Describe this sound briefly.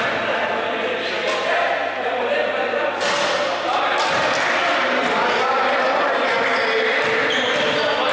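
A basketball bouncing on a hardwood gym court, a few scattered bounces, with players' voices carrying in the large indoor hall.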